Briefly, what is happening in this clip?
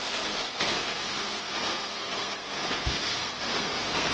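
A steady rushing hiss, strongest in the high range, with many small crackles through it and a slowly wavering level.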